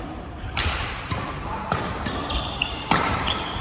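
Badminton rackets striking the shuttlecock during a rally: three sharp hits roughly a second apart, with a few short high squeaks between shots.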